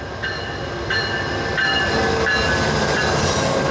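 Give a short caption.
VIA Rail passenger train rolling past close by.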